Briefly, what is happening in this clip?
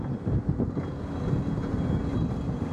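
New Holland E265C crawler excavator at work: the diesel engine running steadily under load and the hydraulics driving the boom and bucket as it digs.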